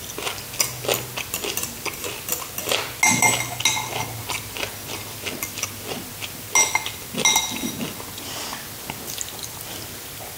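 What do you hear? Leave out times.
A person chewing broccoli, faint and close, with soft crunching. Now and then a metal fork clinks against a ceramic bowl with a short ring.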